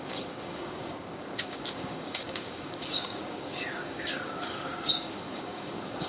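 Outdoor ambience with a bird giving short high chirps about every two seconds and a falling whistled note near the middle, plus a few sharp clicks about one and a half to two and a half seconds in.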